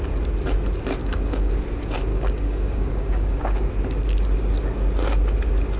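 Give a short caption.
Close-miked chewing of baked eggplant pizza with a soft white topping, full of sharp wet mouth clicks and smacks at an irregular pace. A steady low hum runs underneath.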